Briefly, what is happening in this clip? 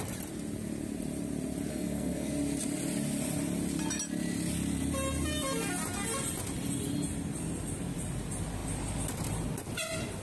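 A motor vehicle engine running close by, with horn toots, over occasional sharp knocks of a blade on a wooden chopping block.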